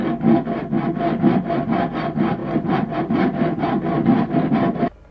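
Hand saw cutting through a wooden board clamped in a vise, in rapid, even strokes about five a second, stopping abruptly about four and a half seconds in.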